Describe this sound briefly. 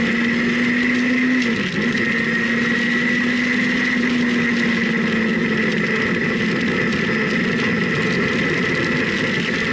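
Motorcycle engine running at a steady cruise with wind rushing over the camera.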